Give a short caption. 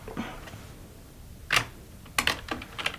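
Typing on a computer keyboard.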